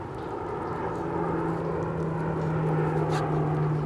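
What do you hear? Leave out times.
Airplane flying overhead: a steady low engine drone whose pitch slowly falls as it passes.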